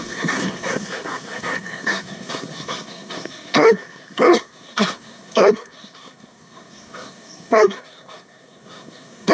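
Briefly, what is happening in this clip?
Weimaraner panting hard.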